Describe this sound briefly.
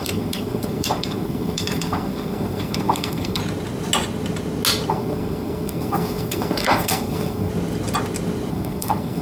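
Light metallic clicks and taps from handling a princess phone's rotary dial as a screwdriver drives the finger-stop screw back in.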